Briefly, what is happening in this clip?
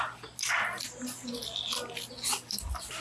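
Close-up eating sounds: a person biting into and chewing a piece of beef shank, with many short, wet mouth clicks.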